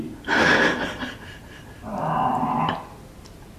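A woman's breathing as she pauses in thought: a sharp breath about half a second in, then a softer, longer breath out around two seconds in, with no clear words.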